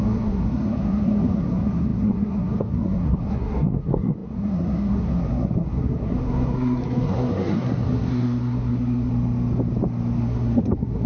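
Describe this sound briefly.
JAC truck's diesel engine running under way, heard inside the cab, with road and wind noise.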